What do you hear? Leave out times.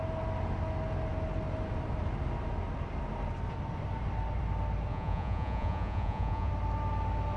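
DAF truck's diesel engine droning steadily inside the cab, with tyre and road noise.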